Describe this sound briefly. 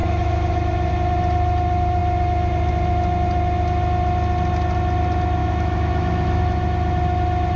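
Tow truck's winch pulling a stuck Ford F-150 out of sand: a steady mechanical whine over the low running hum of the tow truck's engine.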